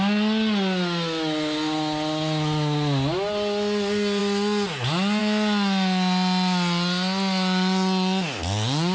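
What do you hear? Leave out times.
Stihl two-stroke chainsaw running steadily at low speed for most of the time.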